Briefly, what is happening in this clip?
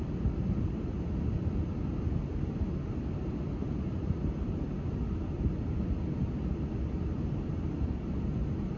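Steady low rumble of an idling car engine heard from inside the stationary car's cabin.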